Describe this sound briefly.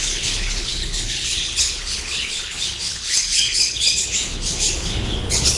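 A large flock of budgerigars chattering and chirping loudly and without pause, with wings flapping now and then as birds fly in and out.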